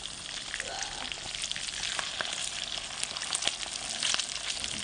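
Oil sizzling steadily around pieces of raw eel frying in a small cast-iron skillet of ajillo over an open flame, with many small crackling pops.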